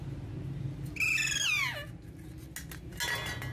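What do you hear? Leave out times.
Alexandrine parakeets calling.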